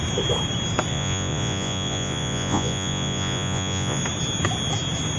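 Steady high-pitched drone of forest insects, with a few faint soft ticks and rustles from hands working the soil and plants while setting water spinach cuttings.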